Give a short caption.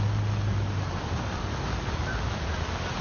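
Heavy rain falling in a steady hiss.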